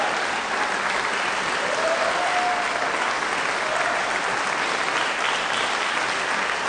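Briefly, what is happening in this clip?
Audience applauding steadily.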